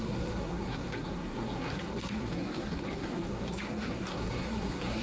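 A person chewing a mouthful of soft, cheesy chicken taco, with scattered short wet mouth clicks and smacks. A steady low hum runs underneath.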